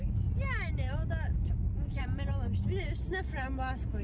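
Steady low road and engine rumble of a car driving, heard from inside the cabin, under a voice talking.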